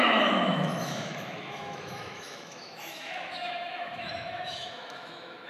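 Basketball dribbled on a hardwood gym floor, echoing in the hall. Crowd voices fade away during the first second or two.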